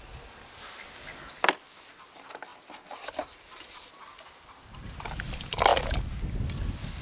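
Metal ladle working in an aluminium stockpot of bean-and-corn stew: a sharp clink about one and a half seconds in and a few lighter knocks, then a louder, low rumbling stretch in the last three seconds as a ladleful is tipped into a paper bowl.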